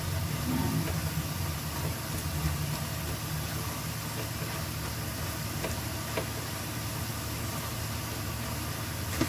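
A steady low hum runs throughout, with a few faint scrapes and taps as a silicone spatula stirs minced beef in a heavy iron wok.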